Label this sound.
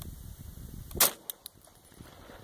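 pistol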